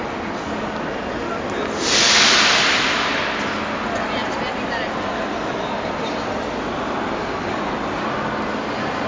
Porto, São Bento Train Station, main hall - Porto São Bento